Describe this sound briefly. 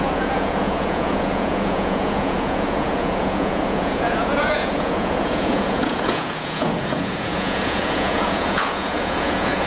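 Steady rumbling noise of wind and ship's machinery on an open deck, with a low hum underneath and faint voices now and then.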